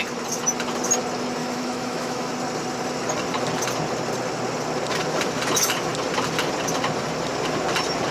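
Steady road and engine noise of a car driving, heard from inside the cabin, with a low steady hum that fades out about two and a half seconds in.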